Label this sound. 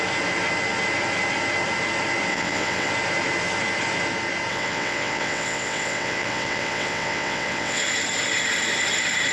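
lathe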